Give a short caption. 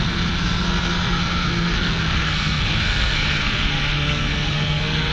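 Suzuki GSX-R 600 SRAD inline-four sportbike engine running under way, its note shifting up and down a few times as the revs change, over a steady rush of wind noise.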